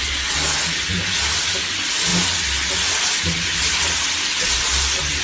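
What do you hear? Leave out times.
Handheld shower head spraying water onto a dog's wet coat in a tub: a steady hiss of spray.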